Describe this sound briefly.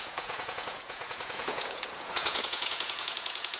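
Airsoft rifles firing full-auto.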